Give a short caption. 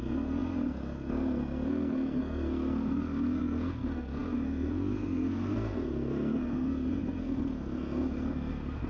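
2013 Honda CRF450R's four-stroke single-cylinder engine running under load on a dirt trail, its revs rising and falling with the throttle, picked up by a helmet-mounted camera.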